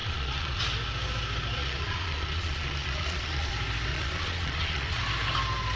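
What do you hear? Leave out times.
Steady low hum of a large indoor arena's room noise, with indistinct background voices and a few faint sharp knocks.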